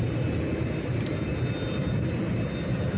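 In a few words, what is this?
traffic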